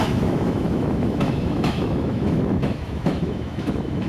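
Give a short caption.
Siemens Desiro diesel multiple unit passing, its wheels clicking irregularly over rail joints and points with the diesel running underneath.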